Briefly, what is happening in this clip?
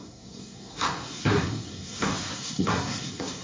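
Wooden rolling pin rolling naan dough out on a wooden chopping board: irregular wooden knocks and short rumbles as the pin and board move, about a dozen in all.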